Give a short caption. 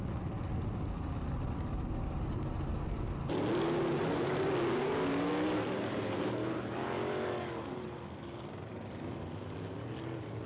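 410 sprint car V8 engines racing on a dirt oval.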